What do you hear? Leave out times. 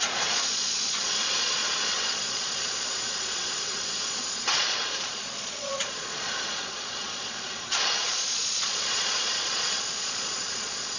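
Steam hissing hard as it vents from beneath the Beyer-Garratt steam locomotive 6029, a New South Wales AD60 class articulated engine.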